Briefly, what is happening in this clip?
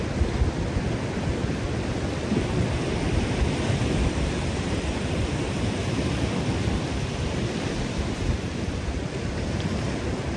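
Steady rushing noise of wind and surf on an open beach, with a few brief low thumps.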